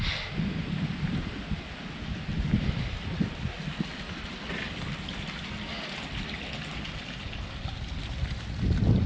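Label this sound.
wind noise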